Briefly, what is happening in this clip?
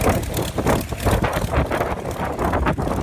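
Piston engine of a vintage propeller-driven fighter aircraft running at low taxiing power as it rolls past, with a rough, rapidly pulsing beat.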